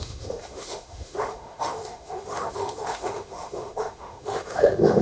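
Presa Canario dogs panting and making short vocal sounds as they play-wrestle, with a louder outburst near the end.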